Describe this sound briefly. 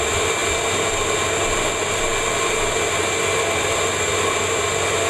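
Ridgid shop vacuum running steadily, a constant rush of air with a steady whine over it.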